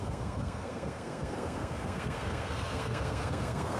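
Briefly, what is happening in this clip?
Baltic Sea surf breaking on a sandy beach and its foam washing up the sand.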